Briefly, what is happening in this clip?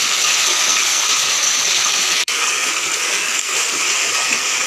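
Shallow rocky stream running steadily over stones and small cascades, a continuous rush of water.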